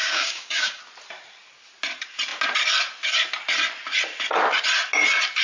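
A utensil stirring a thick sauce in a bowl, scraping and clinking against its sides in quick strokes; the stirring pauses briefly about a second in, then resumes faster.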